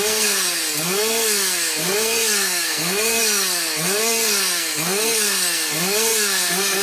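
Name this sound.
chainsaw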